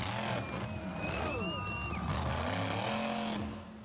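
Monster truck engine revving hard, its pitch rising and falling again and again.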